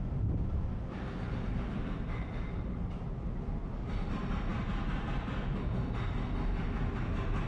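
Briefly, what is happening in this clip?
Steady city street ambience with a constant low rumble, heard by a walking microphone.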